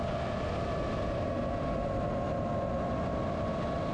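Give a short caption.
A 5-inch FPV quadcopter's brushless motors and propellers whining steadily at cruising throttle.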